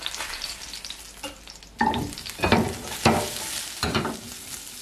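Hot olive oil sizzling in a frying pan. About two seconds in, asparagus spears go into the oil and the sizzle jumps suddenly louder, with bursts of crackling about a second apart as they fry.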